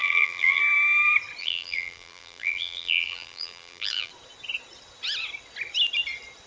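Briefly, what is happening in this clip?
Several small birds chirping and singing.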